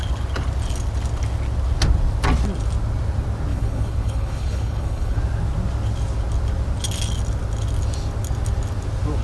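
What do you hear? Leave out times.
Steady low wind rumble on the microphone.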